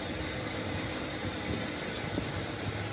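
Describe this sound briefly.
A lathe turns a truck flywheel while a belt-driven tool-post grinder grinds its friction face, making a steady machine drone with the hiss of the grinding wheel on steel.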